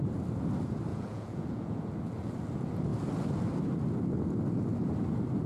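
Wind rumbling on the microphone over the noise of the sea.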